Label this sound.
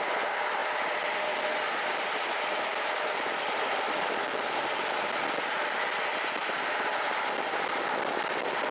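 bicycle riding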